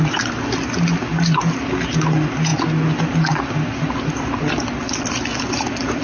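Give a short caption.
A dog chewing steamed sweet potato eaten from a hand: faint, irregular wet chewing with small smacking clicks.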